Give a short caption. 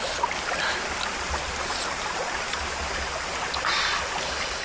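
A stream running steadily.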